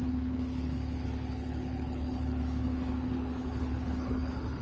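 A ferry's engines droning steadily underway, a low hum over a deep rumble; the hum drops out near the end.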